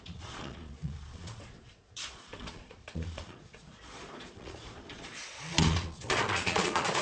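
Knocks, clunks and scraping of boards and tools being handled in an aluminium boat hull, with a louder stretch of clatter about five and a half seconds in.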